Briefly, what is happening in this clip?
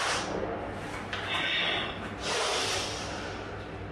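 A man breathing hard during a sun salutation (Surya Namaskar) sequence: about six audible breaths, each paced with a change of pose.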